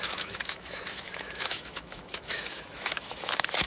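Irregular rustling and crinkling with many small clicks, the sound of clothing or paper being handled, and a soft knock near the end.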